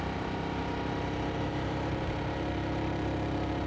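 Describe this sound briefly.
Motorcycle engine running steadily while being ridden, loud and close, with only slight changes in pitch.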